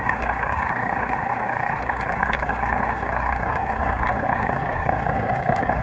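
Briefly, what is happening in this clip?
Steady mechanical hum from the research boat's machinery, heard underwater through a GoPro housing on a CTD as it is hauled up, its tones drifting slowly.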